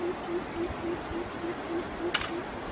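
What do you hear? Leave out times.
Insects droning steadily on one high-pitched note.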